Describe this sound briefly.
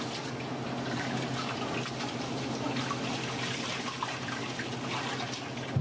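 Dry rice grains poured into a stainless steel stockpot, a dense patter of small clicks.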